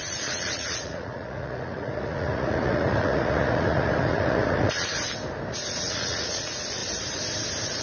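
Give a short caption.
SATA RP spray gun spraying clear coat at about 2 bar: a steady high hiss of air and atomised paint.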